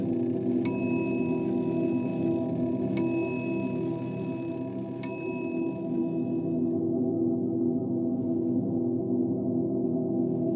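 Film score: a low, steady drone with three ringing bell-like strikes about two seconds apart in the first half.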